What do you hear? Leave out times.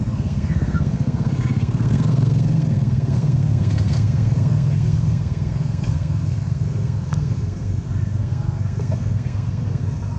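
A steady low motor rumble runs throughout. A few short, high-pitched calls cut through it at intervals.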